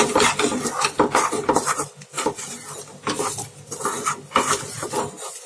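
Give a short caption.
A spoon stirring and scraping thick cooked rice-flour dough around a coated pan in quick, irregular strokes with light knocks against the pan. The dough is being worked until it thickens and comes away from the pan without sticking, the sign that it is cooked.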